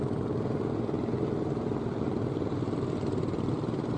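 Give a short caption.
Steady drone of a fishing boat's engine running at an even pitch, over the wash of the surf.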